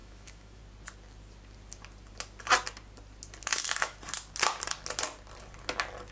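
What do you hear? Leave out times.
Clear plastic protective film being peeled off the back of a Samsung Galaxy A33 5G smartphone, crinkling and crackling in irregular bursts.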